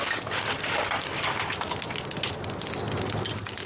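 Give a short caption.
Hatchet and axe blows splitting wood into thin kindling sticks.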